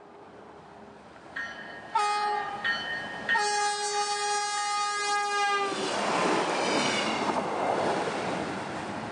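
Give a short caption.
A RiverLINE Stadler GTW diesel light-rail train sounds its horn for the grade crossing: a long blast, a short one and another long one.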